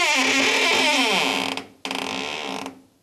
Creaking wooden door 03
Recorded in my bathroom, the wood door is pretty light. Opening.
with h5+sgh6
bright, close, creak, creaking, door, light, old, open, squeak, squeaking, squeaky, wood, wooden